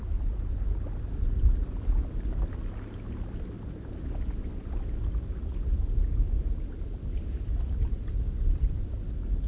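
Low, rumbling wind noise that rises and falls in uneven gusts.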